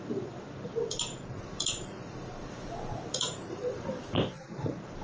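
Computer mouse clicking: three sharp clicks over about two seconds, then a louder, deeper click about four seconds in.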